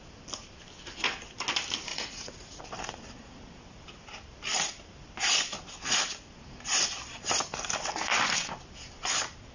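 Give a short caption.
Folding blade of an all-metal money-clip knife slicing through a sheet of paper.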